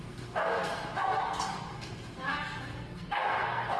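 Bulldog barking a few times in short bursts.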